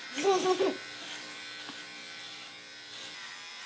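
Electric beard trimmer buzzing steadily as it cuts beard hair from the jaw and chin. A short burst of voice breaks in about half a second in.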